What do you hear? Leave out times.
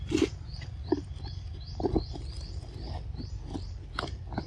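A pig-tailed macaque eating a chunk of soft, ripe orange fruit: irregular short bites and mouth smacks.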